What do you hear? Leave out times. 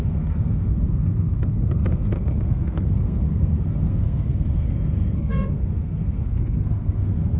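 Steady low rumble of a car driving on a city road, heard from inside the car.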